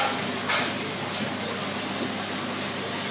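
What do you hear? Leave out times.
Aquarium filter running: a steady water trickle with a low hum.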